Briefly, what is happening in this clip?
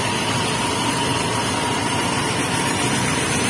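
State Railway of Thailand passenger coaches rolling past, a steady rumble of steel wheels on the rails.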